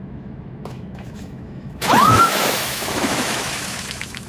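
Water flung from a glass into a face, a sudden splash about two seconds in that dies away over the next two seconds, with a short yelp as it hits.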